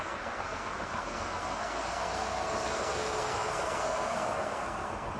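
Twin-engine jet airliner's engines on landing approach: a rushing noise that swells to a peak about three and a half seconds in and eases off, with a faint steady whine in it.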